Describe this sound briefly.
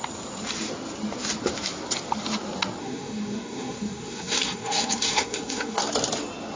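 Light scattered clicks and taps of hands handling an optical fiber and a fiber cleaver.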